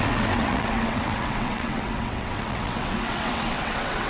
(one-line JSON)
{"title": "Raglan St, Waterloo NSW, Australia - Raglan Walk", "date": "2020-07-10 21:15:00", "description": "The centre of Raglan Street Recorded with a Zoom Mic Pro", "latitude": "-33.90", "longitude": "151.20", "altitude": "34", "timezone": "Australia/Sydney"}